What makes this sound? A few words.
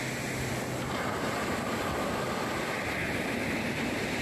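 ocean waves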